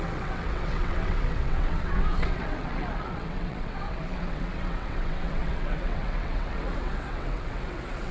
Taoyuan - Soundwalk
Street in the Station area, Sony PCM D50 + Soundman OKM II
Taoyuan County, Taiwan, August 2013